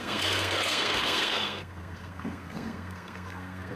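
Loose plastic Lego bricks clattering and rattling as a child's hands churn through a big bin of them, lasting about a second and a half before it stops and only a low steady hum is left.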